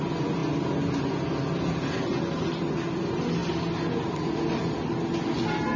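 Interior running noise of a Škoda 15Tr articulated trolleybus on the move: a steady, low hum of the electric traction drive with a faint thin whine over it, plus road and body noise.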